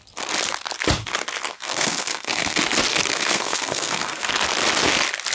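Clear plastic packaging crinkling and rustling as a folded suit is pulled out of it by hand, with a few sharp crackles near the start and denser crinkling through the rest.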